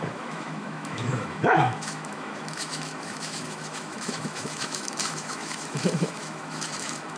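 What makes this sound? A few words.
dog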